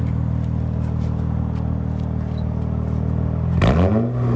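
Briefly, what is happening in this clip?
2006 Acura TL's V6 running through a 3-inch straight-pipe exhaust that keeps the factory catalytic converters, revved in several short blips from idle.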